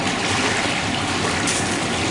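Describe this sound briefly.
Small waves lapping at a pebble lakeshore: a steady wash of water with faint small splashes against the stones.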